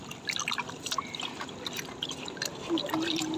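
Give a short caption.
Hands sloshing and rubbing cleaned tilapia in a steel basin of water, with small splashes and drips.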